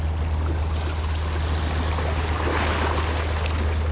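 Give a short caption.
Water sloshing and lapping, with scattered small splashes, over a steady low hum.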